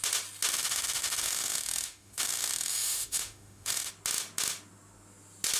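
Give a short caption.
High-voltage sparks from a TV flyback transformer with voltage tripler, about 20 kV, arcing across pencil graphite on paper. About ten sharp crackling discharges.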